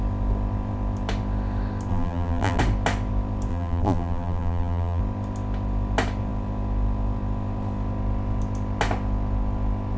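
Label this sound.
mouse click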